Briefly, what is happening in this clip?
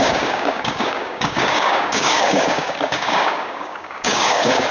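Shotgun firing in rapid strings of shots.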